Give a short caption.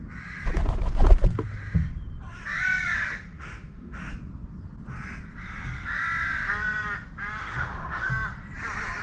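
Corvids cawing.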